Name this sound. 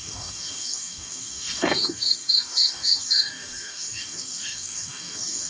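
insect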